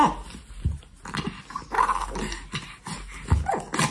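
Baby making short, excited grunts and squeals, several separate bursts with gaps between them, along with a couple of soft low thumps.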